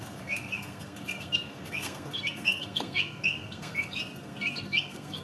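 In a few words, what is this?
chick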